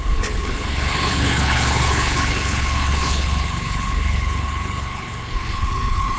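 Wind rumbling on the phone's microphone and tyre noise from a bicycle being ridden over a dirt road verge.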